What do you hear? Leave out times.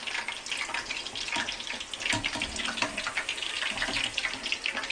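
Chapli kababs deep-frying in hot oil: a steady, dense crackling and bubbling, with a few low knocks from a perforated metal spoon as the kababs are turned in the pan.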